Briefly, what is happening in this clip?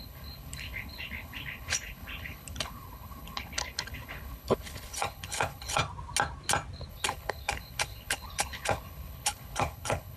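Knife chopping on a thick wooden chopping block.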